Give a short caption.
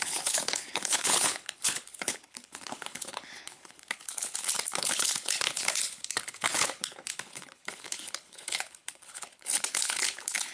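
Clear plastic toy packaging being pulled open and handled by hand.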